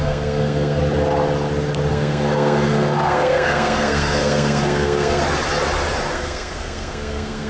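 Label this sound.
airplane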